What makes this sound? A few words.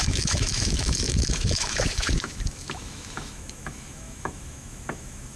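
fish splashing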